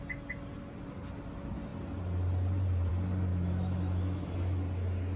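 A motor vehicle engine idling with a steady low hum, growing louder about one and a half seconds in. Two quick high chirps sound near the start.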